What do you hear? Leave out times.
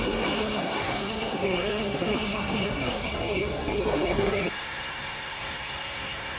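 Twin F119 turbofan engines of an F-22 Raptor running as it taxis: a steady jet whine over a rush of engine noise.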